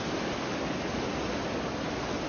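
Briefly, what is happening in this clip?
Steady rush of wind buffeting the microphone together with water noise.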